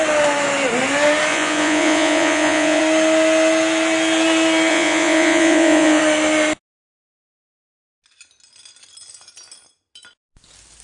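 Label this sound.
mixer grinder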